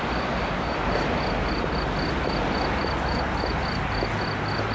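A cricket chirping evenly, about five high chirps a second, over steady outdoor background noise, with a few faint knocks and rustles as a seated audience settles onto chairs.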